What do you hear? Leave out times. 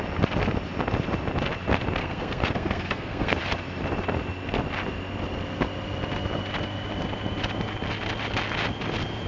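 Wind rushing and buffeting on an action camera's microphone on a moving motorcycle, with a 2005 BMW K1200S's inline-four engine running steadily underneath.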